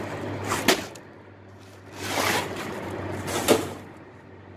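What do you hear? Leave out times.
A bag of ice being handled and emptied into a plastic cooler.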